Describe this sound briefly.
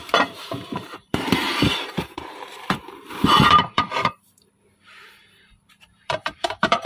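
Kuznetsov porcelain plates being handled: clinks, knocks and short scrapes as the plates are lifted, turned over and set against one another, in several bursts with quiet gaps between.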